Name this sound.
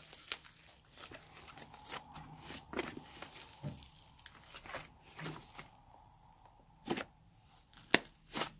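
slime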